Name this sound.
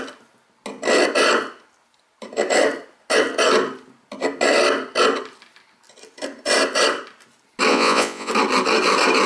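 chisel scraping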